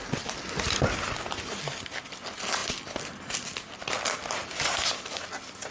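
Packing tape being lifted and torn from a cardboard shipping box, with irregular crinkling and scraping of the packaging.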